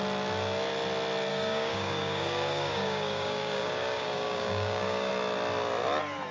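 Two-stroke chainsaw running under load, crosscutting a pine log, its engine pitch wavering with the cut. About five and a half seconds in, the engine revs up sharply and then drops away as the saw comes through the wood.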